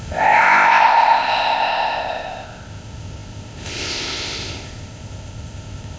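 A woman's slow yoga breathing, heard close to the microphone: one long breath lasting about two seconds, then a quieter, shorter breath about three and a half seconds in.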